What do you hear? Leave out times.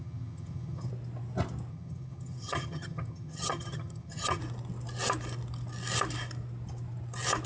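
A kitchen knife chopping vegetables on an end-grain wooden cutting board.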